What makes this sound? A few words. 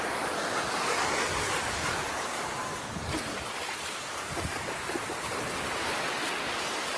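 ocean waves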